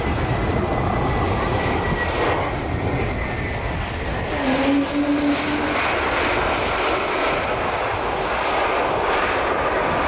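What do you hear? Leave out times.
Airbus A321neo jet engines on landing and rollout: a steady loud roar with a faint whine slowly falling in pitch.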